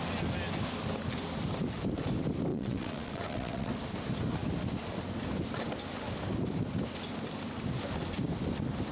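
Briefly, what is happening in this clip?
Wind buffeting the microphone on the deck of a schooner under sail, a loud, steady rushing rumble.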